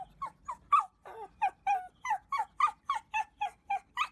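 A pug giving short, high yips that fall in pitch, in a quick even run of about three or four a second.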